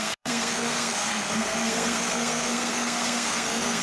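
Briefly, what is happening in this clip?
Petrol-engine grass chopper running at speed while stalks are fed in: a steady engine hum over the noise of the blades chopping.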